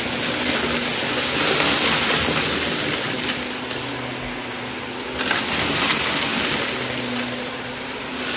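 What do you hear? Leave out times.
Shark upright vacuum running over carpet, sucking up a thick scatter of shredded plastic debris that rattles up the nozzle.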